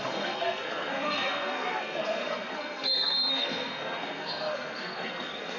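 Crowd voices in a basketball gymnasium with a basketball bouncing on the hardwood. About three seconds in comes a short, loud, high-pitched referee's whistle.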